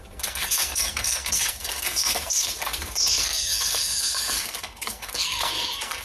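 Plastic snack wrapper crinkling and crackling in small irregular clicks as it is handled and opened, with a brighter rustle about three seconds in.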